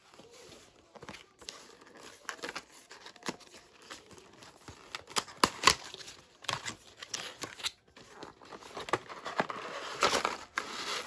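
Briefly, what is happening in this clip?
A cardboard product box being opened by hand: flaps and inner tray scraping, tapping and snapping.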